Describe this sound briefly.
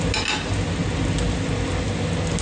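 Beaten egg mixture with onion and chili sizzling as it fries in mustard oil in a small pan on a gas burner.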